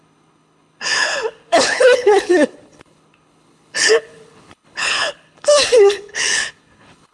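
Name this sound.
woman laughing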